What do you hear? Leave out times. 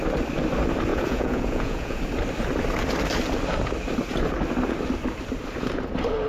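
Mountain e-bike ridden over a trail: tyre and trail noise with the bike rattling over bumps and wind on the microphone.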